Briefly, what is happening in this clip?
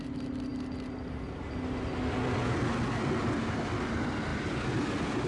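A train passing close by at speed.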